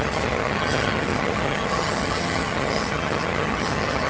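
Pen drawing lines on a sheet of paper, its tip faintly scratching, over a steady low hum.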